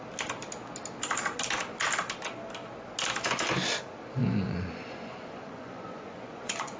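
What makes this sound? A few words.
keyboard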